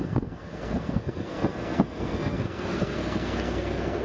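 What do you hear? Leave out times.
Heavy trucks driving past on a rough, broken road with their diesel engines running, their bodies rattling and banging over the bumps.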